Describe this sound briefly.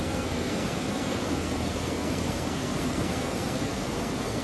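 A steady low mechanical drone with a rushing noise over it.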